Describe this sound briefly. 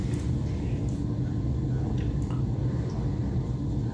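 A metal spoon clinking against a ceramic soup bowl several times as soup is scooped and eaten.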